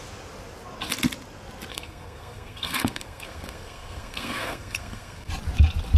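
Hand mixing a pile of sliced onions and gram flour in a large steel pot: rustling and crunching of the mixture with a few sharp clicks. Low thumps start near the end.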